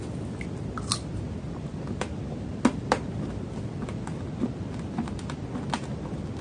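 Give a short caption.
Close-miked chewing of a candy apple's hard candy shell.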